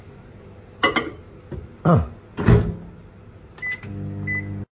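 A microwave oven being loaded and started: a few sharp clacks as the bowl goes in and the door shuts, two short keypad beeps, then the oven running with a steady low hum that cuts off suddenly.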